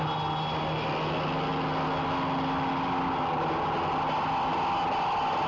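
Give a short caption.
Cars and a pickup in a slow procession passing close by: a loud, steady mix of engine noise with several long held tones over it.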